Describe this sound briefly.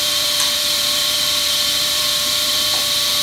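Sliding table saw running with a steady whine, its blade cutting through softwood boards in three louder, hissing passes.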